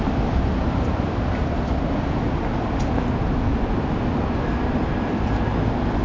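Steady low outdoor background rumble, with a few faint light ticks and one sharper click near the end.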